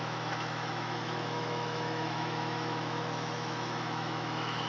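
Microwave oven running while it heats a frozen dinner: a steady electrical hum that does not change.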